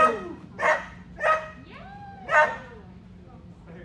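Small dog barking four times in about two and a half seconds, short, loud barks.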